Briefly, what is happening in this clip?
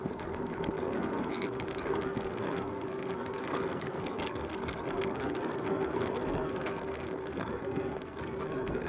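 Bicycle riding on a paved road: steady tyre and road noise with a constant crackly rattle, over a steady hum.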